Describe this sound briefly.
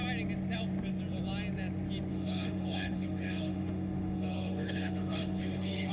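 Steady engine and road drone inside a Subaru Impreza GC8's cabin at a constant highway cruise, loud and unchanging in pitch, with a man talking over it.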